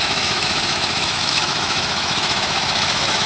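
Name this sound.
power tiller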